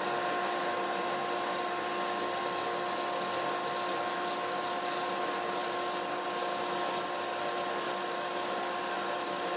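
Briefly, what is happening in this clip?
Drum sander driven by a drill press.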